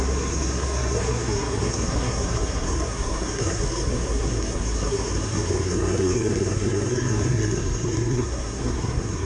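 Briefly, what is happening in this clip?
Adventure motorcycle engine running under way on a trail ride, its pitch rising and falling with the throttle.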